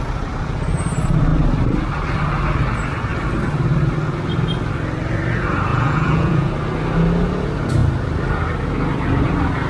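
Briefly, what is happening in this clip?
Motorcycle engine running at low speed in congested traffic, its note shifting up and down with the throttle, with the engine and road noise of trucks and a bus close alongside.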